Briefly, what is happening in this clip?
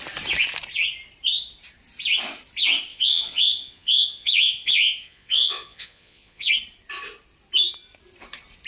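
Red-whiskered bulbul calling.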